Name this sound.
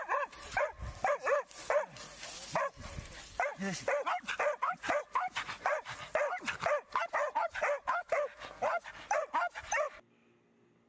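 dog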